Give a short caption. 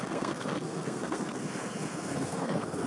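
Black Hawk helicopter, a twin-turbine machine, hovering with steady, loud rotor and turbine noise as it lifts a steel chairlift tower section on a long line.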